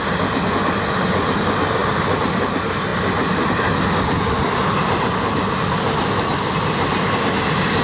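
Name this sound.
train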